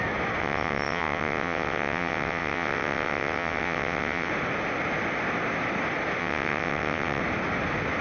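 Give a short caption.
Whitewater river rushing steadily below: an even, unbroken wash of noise.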